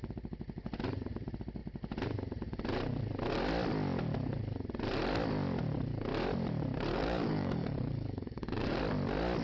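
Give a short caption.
Kawasaki GPZ 500 parallel-twin engine revved through a Barracuda aftermarket silencer with its dB killer baffle removed.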